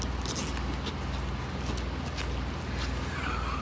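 Low steady hum with scattered faint clicks and scratches, as a tiny chihuahua puppy moves about inside a mesh pet carrier.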